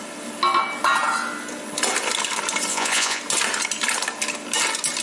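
A stainless steel pot lid rings twice as it is set down about a second in. Then fresh mussels are stirred in a stainless steel stockpot with a big spoon, their shells clattering against the pot and the spoon.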